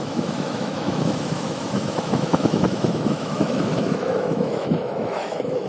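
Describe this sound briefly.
Longboard wheels rolling over asphalt under heavy wind buffeting on the microphone, as the board slows.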